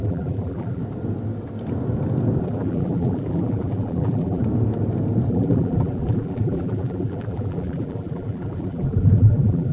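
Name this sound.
thunder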